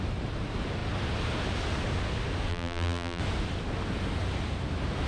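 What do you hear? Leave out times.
Rushing, churning wake water thrown off a motor yacht's hull at speed, with wind buffeting the microphone; a steady, unbroken rush.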